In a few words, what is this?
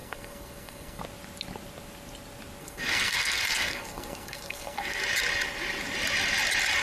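fishing reel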